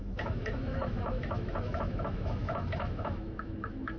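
Knife chopping cooked lamb meat on a wooden cutting board: a quick, even run of knocks, about five a second, starting about half a second in.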